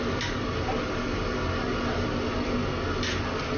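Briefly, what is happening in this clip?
A metal spatula scraping and knocking against a large steel wok as chicken pieces are stirred, about ten sharp clinks at irregular intervals. Underneath is a loud, steady machine drone with a low hum.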